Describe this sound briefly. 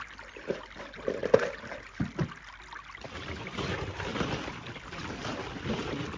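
Hands rummaging through plastic ball-pit balls and crumbling kinetic sand.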